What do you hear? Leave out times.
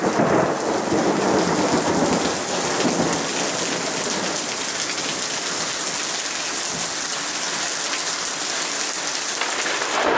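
Heavy rain falling steadily.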